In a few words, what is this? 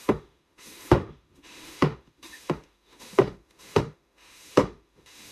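books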